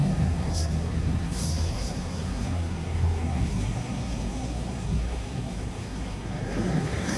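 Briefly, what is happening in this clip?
Boat engines running with a steady low rumble.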